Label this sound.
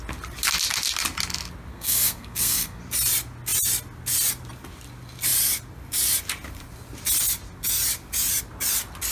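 spray can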